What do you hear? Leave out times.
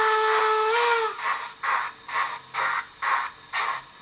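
Model class 39 steam locomotive's sound.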